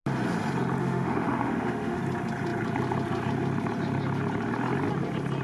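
Lada Niva off-road truck's engine idling steadily up close.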